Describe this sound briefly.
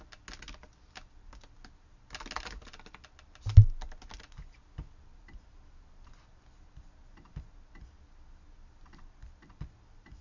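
Typing on a computer keyboard.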